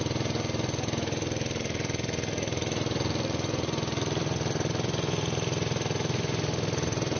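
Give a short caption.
Motor of a small tourist motorboat running steadily under way.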